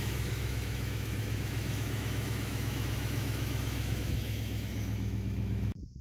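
V8 engine with a Carter Thermoquad four-barrel carburetor idling steadily at about 970 rpm, its idle mixture just set with a vacuum gauge.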